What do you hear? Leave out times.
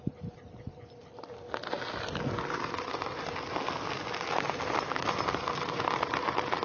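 Onewheel GT electric board rolling.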